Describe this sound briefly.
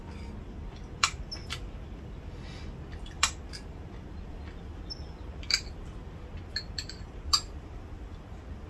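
A metal spoon clinking against a small ceramic bowl while eating, about six sharp clinks spread over the stretch, some with a short ring. A steady low rumble runs underneath.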